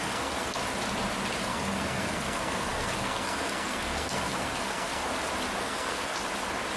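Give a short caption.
Steady rain falling, an even hiss sprinkled with small drop ticks.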